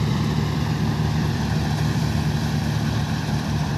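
Kartar 4000 combine harvester running steadily while cutting wheat: a constant diesel engine drone with a noisy hiss above it that holds even throughout.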